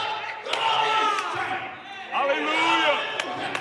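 A man's loud voice in long, drawn-out sung phrases through a microphone, bending in pitch, with a short break near the middle. Scattered handclaps sound throughout.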